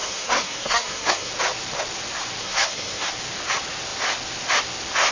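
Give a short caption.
A hand-held brush sweeping through a Siamese cat's coat.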